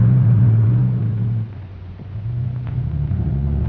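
Steady low drone of vehicle engines. It drops away and settles lower a little under halfway through, then builds again.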